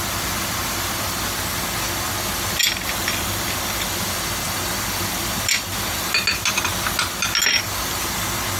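Kitchenware clinking over a steady hiss: a single sharp clink about three seconds in, another near six seconds, then a quick run of clinks and taps, like a glass bowl and a metal spatula knocking against a pan.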